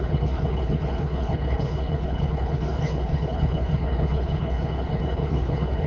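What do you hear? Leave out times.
EMD SD60E diesel-electric locomotive, a two-stroke 16-cylinder 710 engine, idling steadily while stopped at close range.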